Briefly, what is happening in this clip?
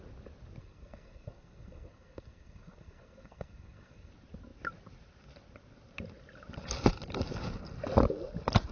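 Underwater sound through a camera housing: a low murky water rumble with scattered clicks and knocks.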